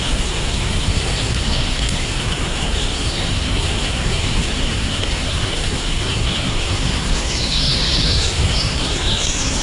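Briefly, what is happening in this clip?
Steady hiss of woodland ambience through a trail camera's built-in microphone.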